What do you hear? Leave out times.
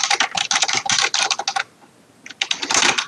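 Computer keyboard being typed on fast, in quick runs of keystrokes broken by brief pauses.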